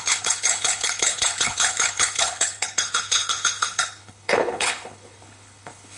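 Metal fork whisking eggs in a glass measuring jug: fast, even clicking strokes, about seven a second, that stop about three and a half seconds in. A single knock follows, then faint sizzling from the frying pan on high heat.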